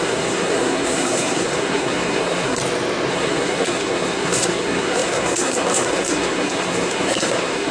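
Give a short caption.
Washi tape being peeled off paper: a few short crackles and ticks scattered over a steady hum.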